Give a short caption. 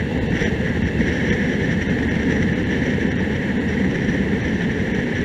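Hyosung GD250N single-cylinder motorcycle cruising steadily at road speed: engine drone mixed with a steady rush of wind noise.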